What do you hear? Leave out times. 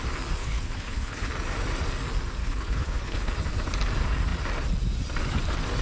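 Mountain bike rolling down a dirt flow trail, with tyre noise and a steady deep rumble of wind buffeting the camera's microphone, rising and falling with the ride.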